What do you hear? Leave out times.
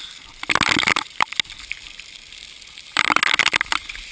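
Splash-pad water jets spraying onto a GoPro's waterproof housing, heard as loud bursts of rushing, splashing water.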